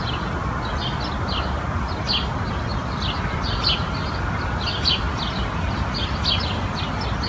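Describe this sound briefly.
Canada goose goslings peeping.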